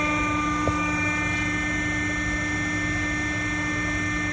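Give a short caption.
Steady hum of the PPCT-60 hydraulic C-frame press's power unit running with the ram at rest, holding several constant tones.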